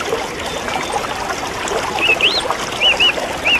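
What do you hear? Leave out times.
A steady rushing background like trickling water.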